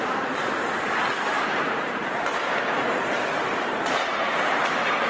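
Steady background noise of an ice hockey game in an indoor rink: crowd murmur mixed with the sounds of play on the ice, with no one sound standing out.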